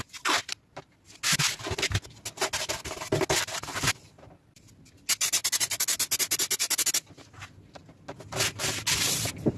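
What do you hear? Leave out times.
Hands working blue painter's tape onto plywood: short tearing, rustling and rubbing noises as strips come off the roll and are smoothed down.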